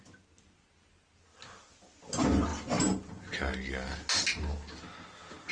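Dudley Tri-shell high-level cistern flushed by its pull chain: a sudden loud start about two seconds in, then water rushing down into the pan.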